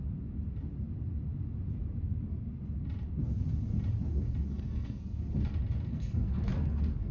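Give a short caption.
Inside a Class 810 diesel railbus train pulling away: a steady low rumble of engine and running gear that grows a little louder as it gathers speed, with short clicks and clacks from the wheels over rail joints and points.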